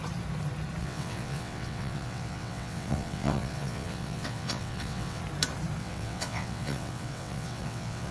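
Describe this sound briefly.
A pan of crayfish and clams in sauce cooking on a gas stove: a steady low rumble with bubbling and sizzling over it, and a few sharp clinks of a metal spoon against the pan.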